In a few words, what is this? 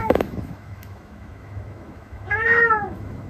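cat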